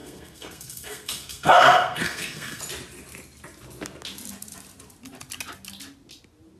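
Corgi giving one short, loud bark about one and a half seconds in, followed by light scattered clicks.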